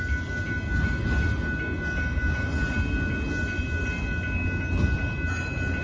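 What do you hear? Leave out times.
Freight train of autorack cars rolling past at a grade crossing, a steady rumble of wheels on rail. Several steady high-pitched tones ring above it the whole time.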